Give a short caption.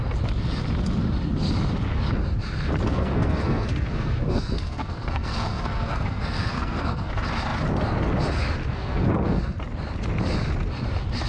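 Wind buffeting the camera microphone over a mountain bike descending a dirt trail at speed: tyres rumbling on the ground and the bike clattering and rattling, with frequent sharp knocks from bumps and roots.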